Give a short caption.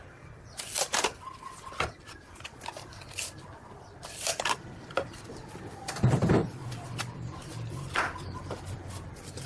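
Plywood boards being handled and set down on a workbench: a series of sharp wooden knocks, about ten in all at uneven intervals.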